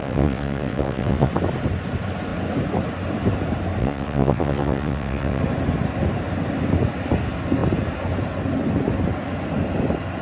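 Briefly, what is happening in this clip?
Wind buffeting the microphone in uneven gusts over the steady running of a rice combine harvester's engine across the field.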